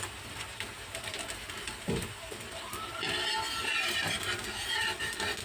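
Slotted metal spatula and fork scraping and tapping against a non-stick pan as an omelette is turned, with a soft thud about one and a half seconds in and a busier run of clicks and scrapes in the second half.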